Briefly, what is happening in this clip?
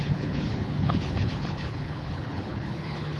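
A cloth rubbed back and forth over a plastic engine cover, with a few faint clicks, over a steady low hum.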